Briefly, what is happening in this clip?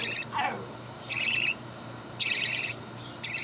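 Budgerigar chick begging while being hand-fed formula.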